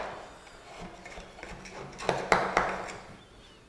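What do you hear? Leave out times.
Knife cutting a steamed noodle cake in a metal pan: the blade taps and scrapes on the pan in scattered, irregular clicks.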